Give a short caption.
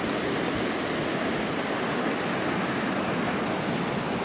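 Ocean surf washing in over a rocky shore: a steady rush of water that swells and eases a little in loudness.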